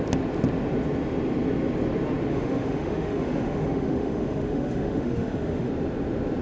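Steady rumble and rolling noise heard inside a moving 2003 Iveco T67 tram, with a short click about a third of a second in.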